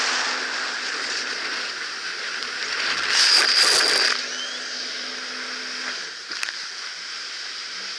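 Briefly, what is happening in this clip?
Yamaha VX Sport WaveRunner running at speed over choppy sea: a steady engine hum under a loud rush of wind and water spray on the camera.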